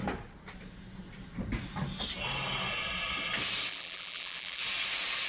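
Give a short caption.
Hurco BMC30 vertical machining center cycling through a tool change. A few mechanical clunks come first.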